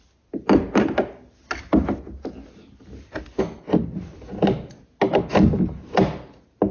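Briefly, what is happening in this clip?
Adjustable wrench and lock hardware knocking and clicking irregularly against the dog box's wood and aluminium side as the cabinet lock's nut is worked on.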